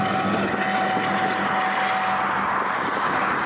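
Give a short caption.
GE ES44AC diesel locomotive pushing hard on the rear of a container train, passing and moving away, its engine working under load.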